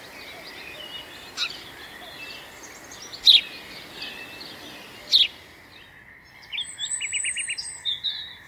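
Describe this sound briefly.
Frogs calling in a chorus.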